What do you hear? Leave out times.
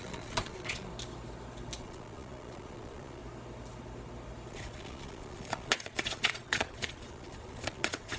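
A tarot deck being shuffled by hand.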